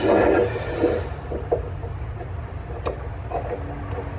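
Bevel gearbox housing scraped and shifted on the workbench, then light metallic clicks and taps as a gear is worked loose inside the housing, over a steady low hum.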